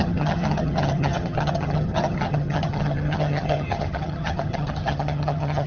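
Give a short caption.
Horses' hooves clopping on the road in a dense, uneven run of clops, over crowd chatter and a steady low hum.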